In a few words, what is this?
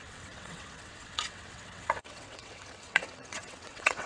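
ladle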